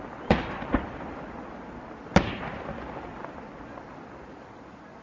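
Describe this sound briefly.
Aerial firework shells bursting.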